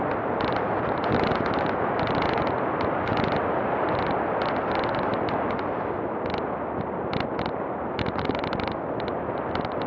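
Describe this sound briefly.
Off-road vehicle driving along a rough dirt road, picked up by a camera mounted on it: loud steady running and road noise with rapid, irregular rattling clicks.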